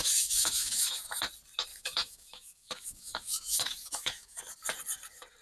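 A sanding disc rubbing hard wax oil into a wooden hammer handle. There is a dense run of scuffing strokes at first, then scattered short rubs and small knocks.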